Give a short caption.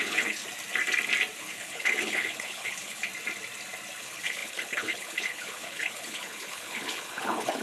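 Toilet flushing.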